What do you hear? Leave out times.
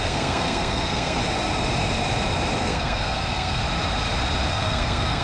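F-35B fighter jet engines running, a loud steady rush with several high-pitched whining tones on top.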